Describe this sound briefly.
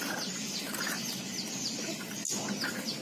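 Irregular clinking and rattling of a thin-wire bird cage as hands reach in and grab a small bird, with its wings fluttering against the bars.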